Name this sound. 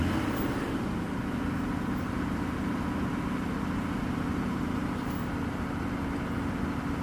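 truck engine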